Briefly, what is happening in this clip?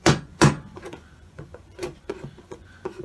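Mallet tapping a wood chisel to pare down a wooden board.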